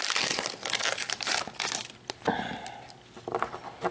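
Foil trading-card pack wrapper crinkling as it is handled and torn open, loud for about two seconds, then dropping to a few soft clicks and rustles of the cards.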